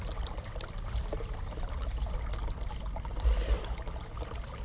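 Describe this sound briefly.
Water running and trickling over a steady low rumble, with faint scattered ticks.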